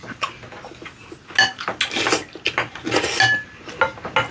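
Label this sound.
cutlery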